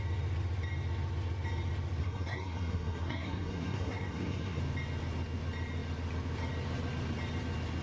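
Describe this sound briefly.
GE AC44i diesel-electric locomotive hauling a double-stack container train past at close range: a loud, steady, deep engine rumble as it approaches and goes by.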